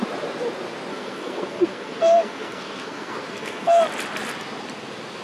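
Macaque giving two short, clear calls about a second and a half apart, over a steady outdoor background hiss.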